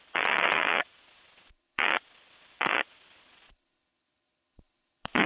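Bursts of hiss over a Cessna 172's headset intercom, cutting in and out abruptly several times as the voice-activated squelch opens and closes on the cabin noise.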